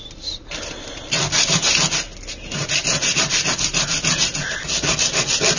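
A hardened tofu blade being sharpened by rubbing it back and forth on fine sandpaper: rapid, even scraping strokes that start about one and a half seconds in, pause briefly, then carry on.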